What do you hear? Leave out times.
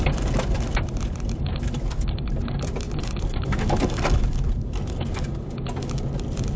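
2012 Mazda 3 driven hard over a loose gravel rallycross course, heard from inside the cabin: the engine runs under load.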